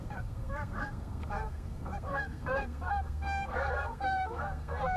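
Geese honking over and over in a flock, the honks coming thicker and louder in the second half.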